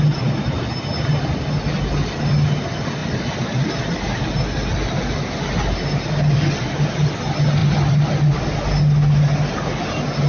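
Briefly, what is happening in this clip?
Boat engines running low as motor yachts and a small workboat pass on the river.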